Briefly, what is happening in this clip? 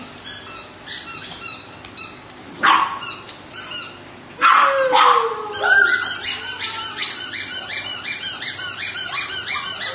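Corgi puppies yapping and barking.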